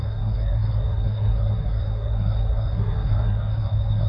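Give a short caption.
A low engine drone, steady in pitch, growing gradually louder as it approaches, over a constant chorus of crickets chirping.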